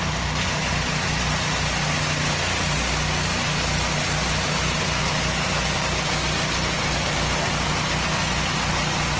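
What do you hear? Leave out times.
Small single-cylinder engine of a 4LZ-0.3 walk-behind rice harvester running steadily under load as the machine cuts standing rice.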